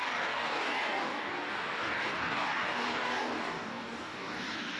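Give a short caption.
Motor vehicles on the road, cars and a motorbike.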